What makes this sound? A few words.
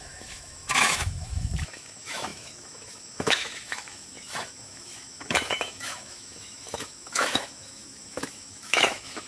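clinks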